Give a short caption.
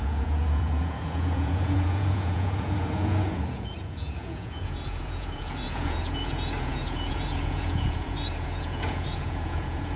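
Garbage truck's diesel engine running as the truck works along the street.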